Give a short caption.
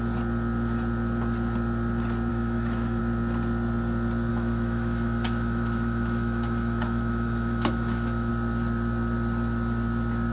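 Steady electrical hum of a rolled ice cream cold-plate machine's refrigeration unit running, with faint scrapes and taps of metal spatulas on the frozen steel plate.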